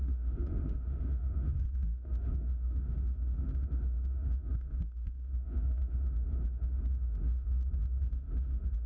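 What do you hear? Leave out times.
Loud, steady low rumble of wind and road vibration picked up by a GoPro mounted on the handlebars of a moving road bicycle.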